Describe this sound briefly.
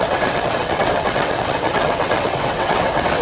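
Passenger coaches of an express train running past at speed close by: a loud, steady rush of wheels on rail with clickety-clack.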